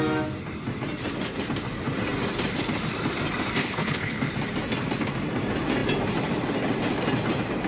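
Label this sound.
train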